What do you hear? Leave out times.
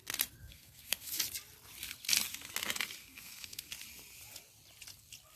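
A metal digging bar scraping and cutting into wet, grassy mud, tearing turf and loosening clods in irregular scrapes and knocks.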